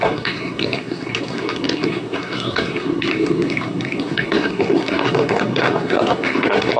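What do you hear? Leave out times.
Hands squeezing and kneading a soaked, soft bar of Purbasari Red antibacterial soap in thick lather: wet squelching with many small, irregular clicks and crackles of foam.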